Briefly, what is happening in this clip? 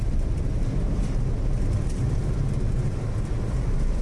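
Car driving along a paved road, heard from inside the cabin: a steady low rumble of engine and tyre noise with a faint engine hum.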